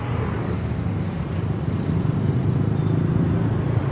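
Steady road traffic noise with a low engine rumble, picked up by an outdoor microphone.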